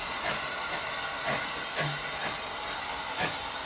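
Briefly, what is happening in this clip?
SE&CR H class 0-4-4T steam tank locomotive No. 263 starting away, steam hissing steadily.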